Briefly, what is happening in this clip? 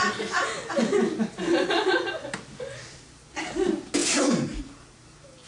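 Wordless human vocal sounds.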